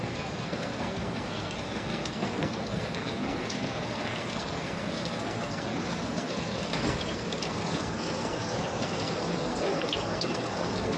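Water trickling steadily, with scattered small drips.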